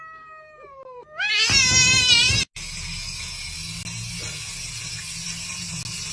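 A cat yowling: a long falling yowl fades away, then a second loud, wavering yowl about one and a half seconds in that cuts off abruptly. After it a steady hiss with a low hum runs on.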